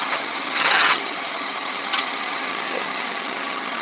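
Work vehicle engines idling steadily, a low even hum. About a second in comes one short, loud noisy burst, a hiss or scrape.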